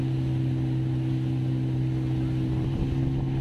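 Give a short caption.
Motorboat engine running steadily at cruising speed, a constant low hum, over the hiss of water rushing and foaming past the hull.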